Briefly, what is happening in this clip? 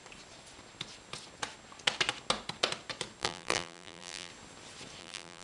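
Hands handling bread dough.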